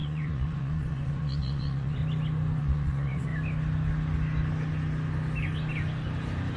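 Small birds giving short, high chirps every second or so over a steady low hum.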